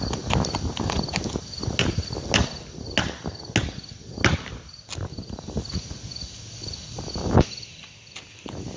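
Footsteps on wooden dock boards: a run of sharp knocks, a little under two a second, from about one and a half to four seconds in, with one louder knock near the end. Insects chirp steadily in the background.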